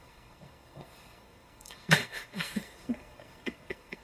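A quiet pause, then about two seconds in a burst of breathy laughter trailing into short chuckles, with a few small clicks near the end.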